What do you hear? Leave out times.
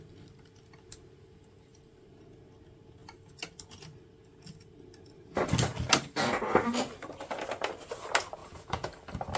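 Clicking, tapping and rattling of the plastic and metal parts of an opened Sharp GF-9494 boombox being taken apart by hand, with a screwdriver working its screws.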